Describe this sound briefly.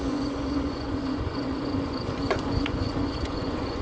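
Steady tyre-on-asphalt and wind noise from a bicycle ride, with a faint steady hum.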